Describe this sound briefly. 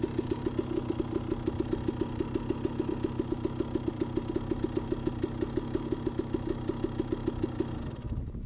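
Dirt bike engine slowing down.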